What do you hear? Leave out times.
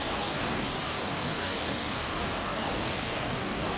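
River in flood: a torrent of muddy water rushing over and around a footbridge, a loud steady rushing noise.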